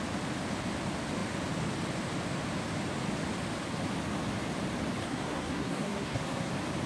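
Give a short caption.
Waterfall: white water pouring over a broad rocky ledge into a creek, a loud, steady rush with no let-up.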